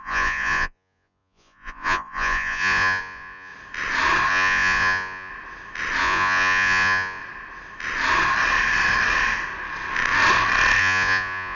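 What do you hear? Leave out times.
Experimental noise track.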